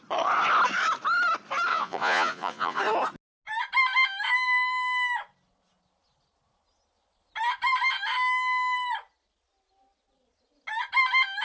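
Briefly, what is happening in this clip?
Rooster calling: a run of quick wavering calls.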